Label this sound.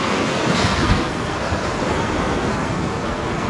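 ocean surf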